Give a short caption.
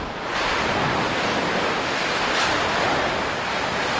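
Steady rushing noise of a phreatic explosion on Mount Etna, where magma hit snow and steam and ash billow out.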